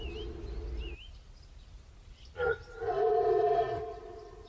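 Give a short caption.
Red deer stag roaring in the rut.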